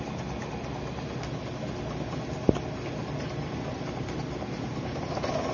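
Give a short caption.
Jensen 75 toy live steam engine running, a fast, steady, light mechanical clatter, driven in reverse for part of the time.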